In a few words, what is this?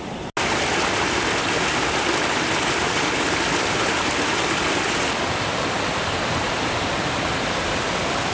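creek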